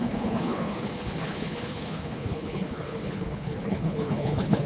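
Great Northern Class 317 electric multiple unit running along the platform close by: a steady electric hum over the rumble of wheels on the rails, with a few sharp wheel clicks near the end.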